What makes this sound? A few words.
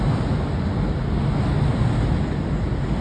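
ambient noise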